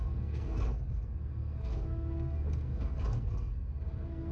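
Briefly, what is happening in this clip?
Cat 304E2 mini excavator heard from inside its cab: the diesel engine runs steadily with a pitched whine that comes and goes as the controls are worked.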